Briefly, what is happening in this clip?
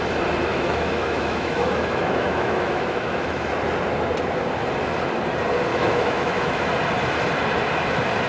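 Amphibious excavator's diesel engine running steadily while it works, a continuous mechanical drone.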